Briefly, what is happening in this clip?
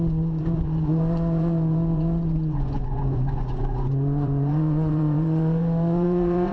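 Car engine heard from inside the cabin during an autocross run, its pitch climbing under acceleration and dropping off again and again as the driver works through the cone course.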